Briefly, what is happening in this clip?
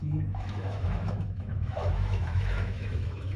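Wet sponge rubbed in irregular strokes over freshly floated cement render, a rough, watery swishing as the surface is smoothed. A steady low hum runs underneath.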